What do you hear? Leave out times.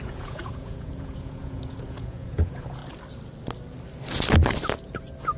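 Kayak paddling: quiet strokes with water trickling off the paddle blade and a few small clicks.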